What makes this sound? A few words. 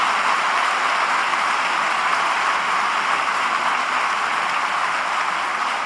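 applause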